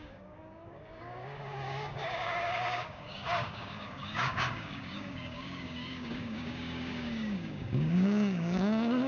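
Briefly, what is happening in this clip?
Rally cars driven flat out one after another, their engines revving hard up through the gears and dropping back at each shift or lift as they pass.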